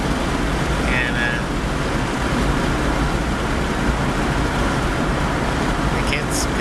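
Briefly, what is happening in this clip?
Steady road and engine noise of a moving vehicle, heard from inside its cabin. A few short, higher-pitched sounds come and go over it now and then.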